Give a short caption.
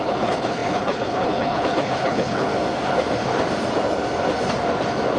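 A JR freight train of container wagons passing at speed, a steady loud rush of wheels on the rails. A level-crossing warning bell rings throughout as a steady tone.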